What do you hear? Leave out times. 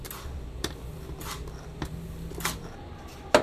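Scattered metallic clicks and knocks over a steady low hum, ending in a quick cluster of loud clatter: chimney-cake spits knocking against the metal rotisserie rack.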